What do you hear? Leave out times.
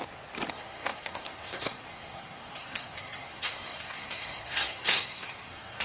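Irregular clinks and knocks of metal camp cookware and utensils being handled, some with a short ringing tail, over a steady background hiss.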